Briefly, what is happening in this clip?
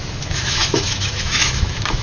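Pages of a hardcover sketchbook being turned by hand: irregular paper rustles and swishes.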